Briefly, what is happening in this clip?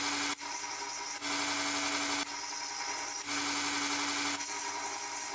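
A few clicks and knocks.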